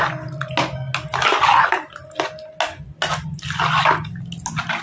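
Yogurt being stirred in a bowl with chopped vegetables and salt: repeated wet squelching strokes, with a few sharp clicks against the bowl.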